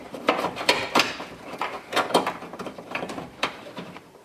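Irregular clicks, light knocks and scrapes of a metal door check strap being worked down around the wiring and pulled out through the sheet-metal inner door of a Jeep Liberty. The sounds are quieter near the end.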